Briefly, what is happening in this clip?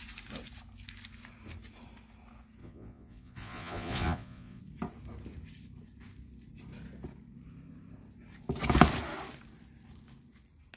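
Bubble wrap and packing material crinkling and rustling in a cardboard box as a cast-iron toy cannon is handled.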